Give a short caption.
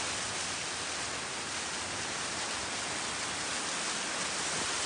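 Steady rush of muddy floodwater through a flooded street, with water sprayed up by car tyres driving through it.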